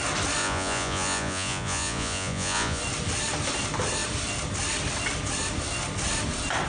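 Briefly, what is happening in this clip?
UV inkjet printer printing.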